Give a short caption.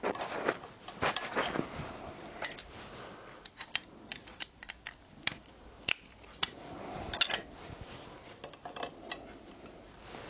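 Irregular small metallic clicks and clinks from a hand-turned thread-insert tool being screwed through a stainless steel thread insert in a cast iron casting.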